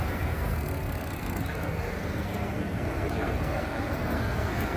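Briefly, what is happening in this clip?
Steady city traffic noise at a busy intersection.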